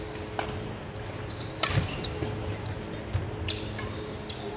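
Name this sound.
badminton rally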